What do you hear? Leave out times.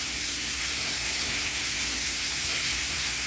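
Diced sweet potatoes and Brussels sprouts sizzling steadily in oil and bacon grease in a skillet, getting slightly louder as a pat of plant-based butter melts in. A faint steady low hum sits underneath.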